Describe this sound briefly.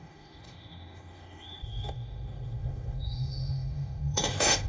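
Wire whisk beating in a glass mixing bowl.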